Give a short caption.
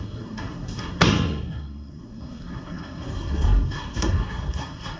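Two-post car lift lowering a car.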